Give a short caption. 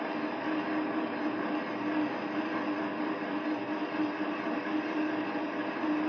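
Variable-speed mini lathe running at low spindle speed under power feed, taking a 10 thou cut in a metal bar with a high-speed steel tool: a steady machine whine of several held tones from the small DC motor and geartrain.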